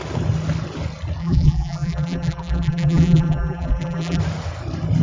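A boat engine drones steadily and low under small waves washing and hissing over shore rocks.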